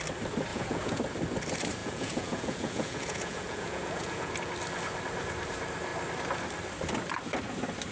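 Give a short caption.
Small boat motor idling steadily.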